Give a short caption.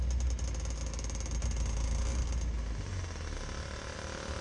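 TM KZ10B 125 cc two-stroke shifter kart engine heard onboard at race speed, its revs rising and falling through the corners.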